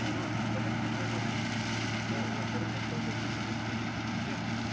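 Farm tractor's diesel engine running at a steady pace while driving a rear-mounted rotary implement through grass, a constant low hum with no change in speed.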